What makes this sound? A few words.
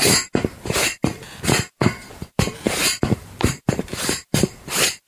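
footsteps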